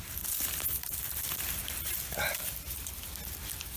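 Pine needles, moss and twigs on the forest floor rustling, with scattered small crackles and snaps, as a hand digs out a yellow knight mushroom and cuts it free with a knife.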